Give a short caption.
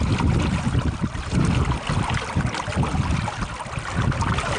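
Water rushing and splashing past a sailboat's stern under way, a steady hiss.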